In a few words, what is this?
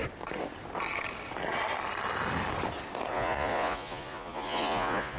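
ice skates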